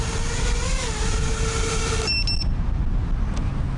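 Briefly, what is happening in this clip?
FPV racing quadcopter's motors and propellers whining, the pitch wavering with throttle as it flies low.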